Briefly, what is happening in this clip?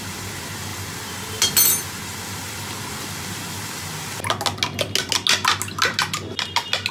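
Mushrooms frying in butter in a non-stick kadai, sizzling softly, with scattered knocks of a spatula stirring against the pan.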